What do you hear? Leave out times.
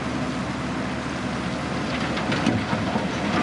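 Dump truck's engine running with its tipper bed raised as the load slides out, rocks and soil clattering from the back of the bed.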